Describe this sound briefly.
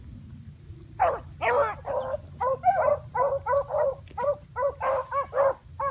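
A pack of dogs barking and yelping, several voices overlapping in quick runs of short, pitched calls.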